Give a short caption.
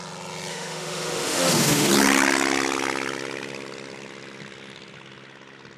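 Jodel D117 light aircraft's 90 hp Continental flat-four engine and propeller in a low fly-past overhead.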